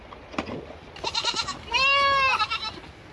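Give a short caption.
Young goat kids bleating: about a dozen short, high calls that rise and fall in pitch, coming at irregular intervals with quiet gaps between them.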